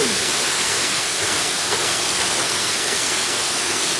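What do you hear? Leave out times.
Tall waterfall falling steadily: a constant, even rush of water.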